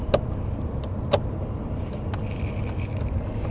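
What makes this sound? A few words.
screw and tool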